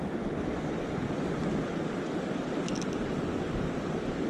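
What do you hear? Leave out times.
Steady rushing of river water, an even noise that holds the same level throughout.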